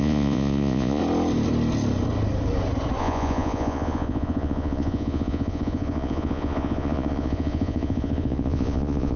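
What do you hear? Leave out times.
Suzuki LTZ 400 quad's single-cylinder four-stroke engine running under way, its note rising and falling as it accelerates and eases off.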